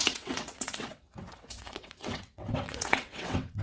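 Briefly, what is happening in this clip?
Crunchy bead-filled slime being squeezed and pressed by hand, crackling and crunching in quick irregular bursts.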